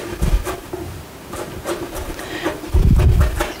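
Chef's knife chopping flat-leaf parsley on a wooden cutting board: faint, irregular knocks of the blade on the board, with a duller low thump about three seconds in.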